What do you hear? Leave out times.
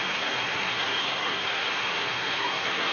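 Steady even hiss of the outdoor surroundings, with a faint high-pitched tone held steady throughout.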